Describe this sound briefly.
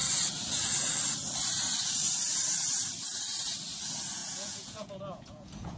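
A small narrow-gauge steam locomotive hissing steam steadily.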